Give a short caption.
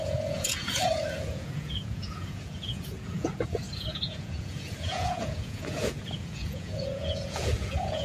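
Chickens clucking faintly, a few short calls spread through.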